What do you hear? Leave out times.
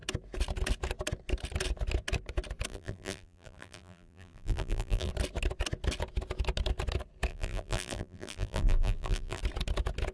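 Rapid, continuous clicking and tapping.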